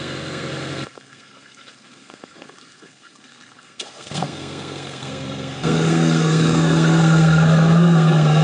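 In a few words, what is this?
backhoe loader engine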